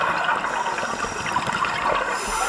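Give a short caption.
Scuba diver breathing through a regulator underwater.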